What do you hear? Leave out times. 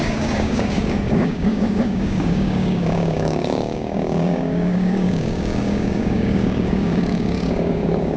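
Triumph Tiger motorcycle engine running under way in the gears, heard from the rider's seat, with wind rushing over the microphone.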